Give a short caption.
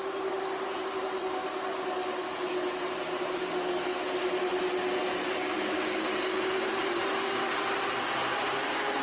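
PKP EP07 electric locomotive and its passenger coaches running into the station: a steady hum from the locomotive under a rising rumble of wheels on the rails as the coaches draw alongside.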